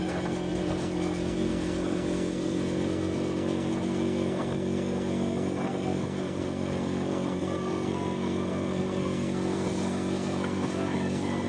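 Supermoto motorcycle engine running steadily at road speed, heard from the rider's seat.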